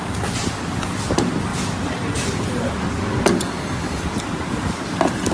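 Steady low background rumble with three sharp clinks of dishes, about a second and a half, three and four and a half seconds in; the middle one is the loudest.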